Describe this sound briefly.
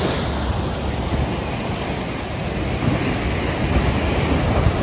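Ocean surf rushing with wind gusting across the microphone, a dense low rumbling noise that swells and eases.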